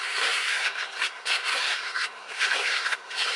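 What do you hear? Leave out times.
A rag wiping and scrubbing the inside of an empty metal axle housing: cloth rubbing on metal in quick, irregular strokes as brake cleaner is mopped out of the casing.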